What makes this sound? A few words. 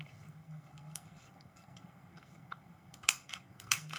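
sewing machine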